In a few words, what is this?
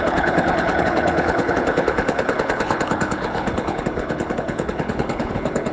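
moped engine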